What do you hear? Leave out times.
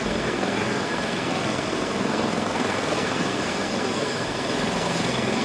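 CH-53K King Stallion heavy-lift helicopter running with its rotor turning, its three turboshaft engines giving a high whine over the rotor rush.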